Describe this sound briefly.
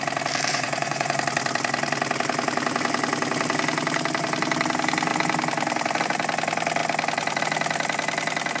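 Jensen Model 35 toy steam engine with an unplated brass boiler, running steadily under steam.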